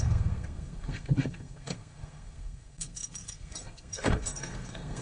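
Inside a parked Toyota car: a low rumble that fades after about a second, light clicks and faint jingling, then a sharp click about three and a half seconds in as the interior door handle is pulled to open the driver's door.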